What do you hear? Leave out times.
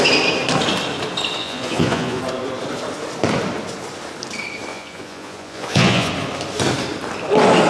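Live futsal play on an indoor hard court: the ball is kicked and bounces on the floor again and again at irregular intervals, with players shouting to each other, all echoing in a large sports hall.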